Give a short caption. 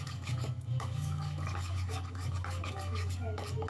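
A spoon stirring thick flour batter with spring onions in a ceramic bowl, scraping and knocking irregularly against the bowl, with a few sharper clacks. A steady low hum runs underneath.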